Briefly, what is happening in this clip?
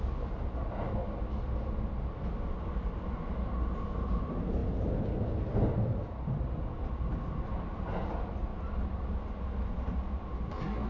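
Keisei Skyliner train running, heard from inside the carriage: a steady low rumble of wheels on rail with scattered short knocks and a faint tone that comes and goes.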